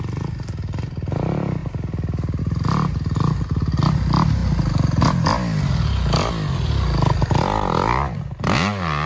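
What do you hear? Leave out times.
A dirt bike's engine running and revving up and down as throttle changes.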